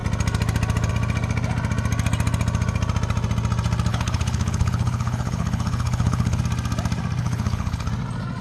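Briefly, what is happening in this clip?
Single-cylinder diesel engine of a Kubota two-wheel walking tractor running under load, pulling a disc plough through dry soil, with a fast, even chug.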